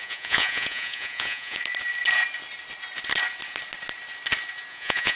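Flush cutters snipping the excess capacitor leads off a circuit board: many sharp, irregularly spaced clicks, over a faint steady high tone.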